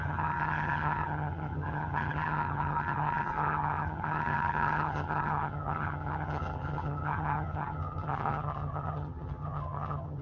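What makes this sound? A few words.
wind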